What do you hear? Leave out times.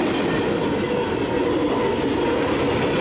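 CSX double-stack intermodal well cars rolling past at speed: a steady, loud rumble of steel wheels on rail, with faint repeated clicks from the wheels and a thin high ringing tone.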